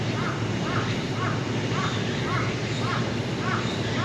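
A crow cawing over and over, about two short caws a second, over steady background noise.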